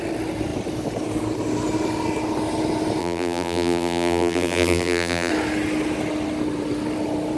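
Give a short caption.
Recumbent trike rolling along a paved trail: steady tyre and wind noise with a low hum.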